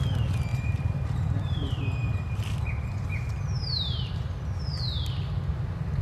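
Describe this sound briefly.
Wind buffeting the microphone as a steady low rumble, with scattered clicks.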